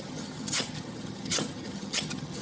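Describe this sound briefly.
The dry, soft foam side of a kitchen sponge being ripped apart by hand into small pieces.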